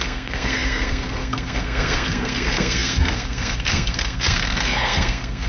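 Hands working on a patient's back on a chiropractic treatment table: shirt fabric and headrest paper crinkling, with a few short knocks about two and a half to four seconds in, over a steady low hum.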